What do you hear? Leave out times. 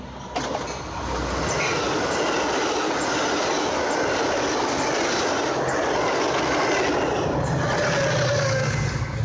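Metra express commuter train of stainless bilevel passenger cars passing close at speed. A low rumble builds as it approaches.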